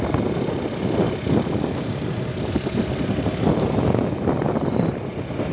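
Wind buffeting the phone's microphone: a loud, unsteady low rumble that rises and falls throughout.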